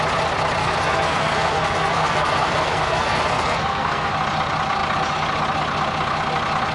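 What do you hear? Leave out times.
Fire truck's engine running steadily, driving the hydraulic aerial platform as its boom lifts the rescue basket.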